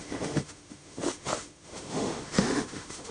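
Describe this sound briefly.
Bursts of scratchy rustling and a few light thuds: a kitten scrambling onto a woven fabric sofa with its toy, and a hand snatching and throwing the toy.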